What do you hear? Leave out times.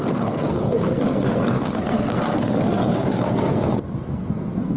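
Busy train-station noise as passengers leave a Hankyu train onto the platform.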